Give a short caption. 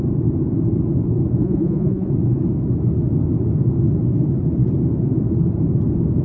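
Steady low cabin rumble of a Boeing 737 airliner in flight, the engines and rushing air heard from a window seat over the wing, even throughout with no change.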